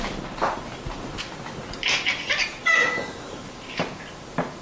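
A cat gives one short chirping call about two and a half seconds in, just after a quick run of sharp clicks; a few faint taps come before and after.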